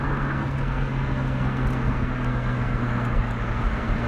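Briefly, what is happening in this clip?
Mazda RX-8's naturally aspirated two-rotor Renesis rotary engine running through its muffler under load while driving.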